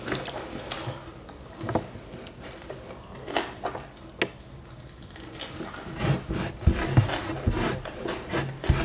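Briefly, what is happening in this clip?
Fingertips scraping and rubbing across a wooden tray, picking up the last grains of rice, with close-up chewing. The sound comes as many short, irregular scrapes and clicks.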